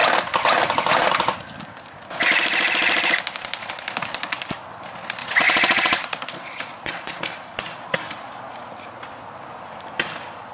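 Airsoft rifles firing full-auto, a fast rattle of shots in four bursts of about one to two seconds each, with scattered single shots in the quieter stretches between.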